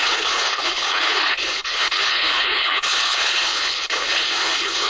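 Static and hiss from the QFX R-35 pocket radio's small speaker while it is tuned across the AM band near 880 kHz, between stations or on a weak signal. The tuning is touchy and hard to hold on a station.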